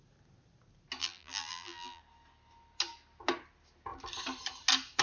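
Metallic clicks and clacks of a cast-iron hand press setting rivets through leather, with rivet parts clinking onto its anvil. Scattered clicks start about a second in, and the sharpest two come near five seconds.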